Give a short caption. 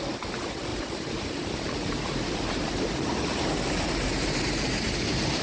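Rain and running floodwater in a flooded street, with vehicles passing through the water.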